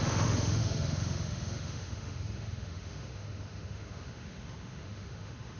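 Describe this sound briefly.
Motor traffic: a steady background hum.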